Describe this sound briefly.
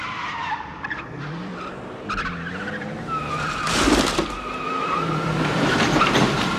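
A car approaching fast, its engine revving and its tyres screeching, growing louder.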